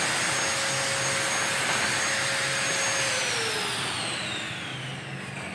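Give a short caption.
A high-speed electric motor, as in a power tool, running with a steady high whine.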